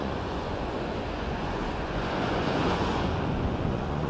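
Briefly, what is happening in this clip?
Small waves washing in on a sandy beach, with wind rumbling on the microphone.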